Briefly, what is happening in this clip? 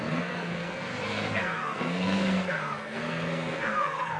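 Off-road 4x4 jeep engine revving in repeated pulses.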